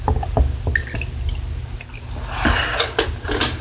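A few faint clicks of a glass being handled, then a short breathy rush with more clicks about three seconds in.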